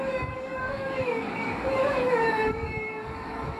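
A woman singing without words being picked out, holding long notes that slide slowly up and down between pitches.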